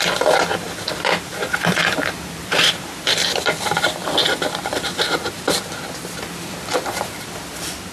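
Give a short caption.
Hand-handling noises at a craft bench: irregular small clicks, scrapes and crinkles as a grass-flocked sheet is pressed and fitted onto a plastic display base.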